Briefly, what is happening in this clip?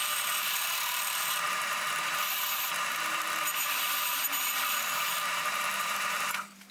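Clicks of a wire wheel brush being fitted into a drill press chuck.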